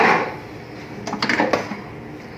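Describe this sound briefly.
Hard plastic parts of an HP LaserJet M1005 printer knocking and clattering as the opened printer is handled and its hinged scanner assembly is moved.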